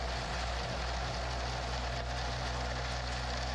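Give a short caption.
Tractor engine running steadily at PTO speed, driving the forage wagon's unloading apron and the silage blower, with chopped corn silage pouring into the blower hopper.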